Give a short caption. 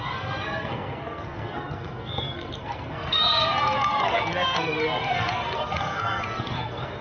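Indoor volleyball rally in a large hall: players shouting calls over a steady background of hall chatter, with sharp ball contacts.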